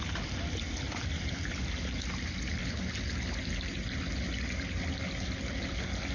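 Night outdoor ambience: a continuous high-pitched insect trill over a low, steady rumble of water and movement.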